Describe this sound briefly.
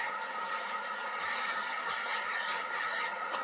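Wood lathe running with a steady motor whine while a hand-held turning tool scrapes and cuts the spinning wooden box lid.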